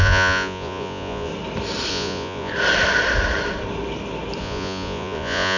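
A woman's deep breathing through the nose: three audible breaths about three seconds apart, the first the loudest.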